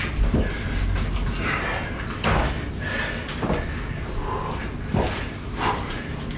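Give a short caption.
A man breathing hard through a set of push-ups.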